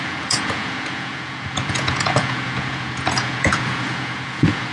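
Keystrokes on a computer keyboard: an irregular run of separate clicks as a terminal command is typed, over a faint steady low hum.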